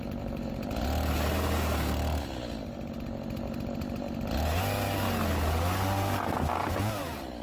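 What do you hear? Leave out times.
Chainsaw cutting through an old wooden pallet.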